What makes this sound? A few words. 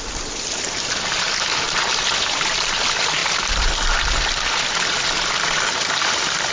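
water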